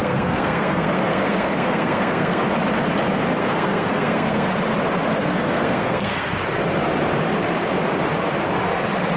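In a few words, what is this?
creek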